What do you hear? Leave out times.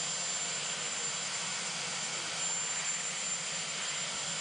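Marine One, a Sikorsky VH-3 Sea King helicopter, running on the ground with its twin turboshaft engines going and the main rotor turning: a steady, loud turbine rush with a thin high whistle held throughout.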